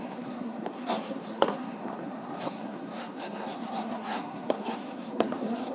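Chalk scratching across a blackboard in short, intermittent strokes as zigzag resistor symbols are drawn, with a few sharp taps of the chalk against the board.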